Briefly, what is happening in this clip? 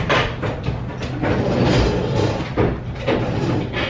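Someone moving about a kitchen: a few scattered knocks and clunks, about four in all, over a low steady background hiss.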